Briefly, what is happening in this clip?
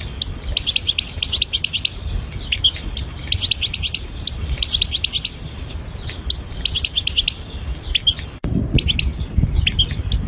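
European goldfinch singing its rapid 'tbtbit' phrase: short bursts of fast, evenly repeated notes, one after another with brief gaps.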